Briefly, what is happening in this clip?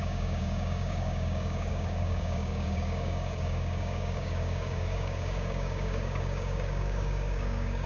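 Heavy diesel engine of earthmoving machinery running steadily with a low, even note.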